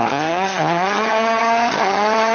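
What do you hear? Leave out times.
Ford Fiesta WRC rally car's 1.6-litre turbocharged four-cylinder engine.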